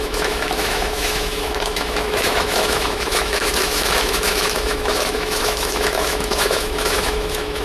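Crinkling and rustling of a fabric bonnet dryer attachment's hose being handled and fitted onto a blow dryer's nozzle, a run of soft irregular crackles. A faint steady hum runs underneath.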